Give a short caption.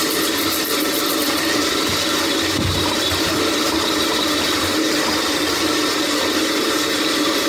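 Tap water running steadily into a sink.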